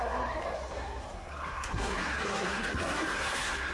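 Experimental sound-art piece: several sustained, wavering tones that glide in pitch over a steady low hum, with two soft low thuds about a second apart in the second half.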